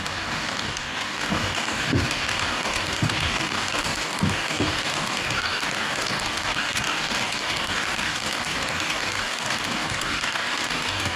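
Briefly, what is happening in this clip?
HO scale model train running on KATO Unitrack: a steady rolling hiss with fine clicking of the wheels over the rails, and a few louder knocks.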